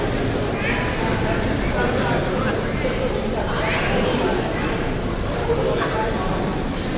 Vienna airport, arrival hall, ambience
Austria, November 2011